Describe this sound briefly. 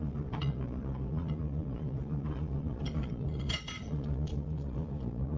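A steady low hum runs throughout, with a few sharp clicks and taps of a kitchen knife cutting bell peppers against the countertop.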